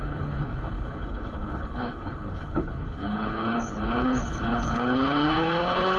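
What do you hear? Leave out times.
Subaru Impreza GC's flat-four boxer engine heard from inside the cabin, repeatedly revving up and breaking off through gear changes as the car is driven hard.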